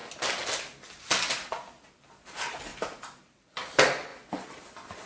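Cardboard box and plastic-bagged parts being handled and unpacked: rustling and scraping in irregular bursts, with a sharp knock about four seconds in as an item is set down on the table.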